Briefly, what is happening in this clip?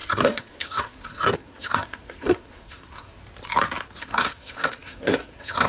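Hard clear ice cubes being bitten and chewed.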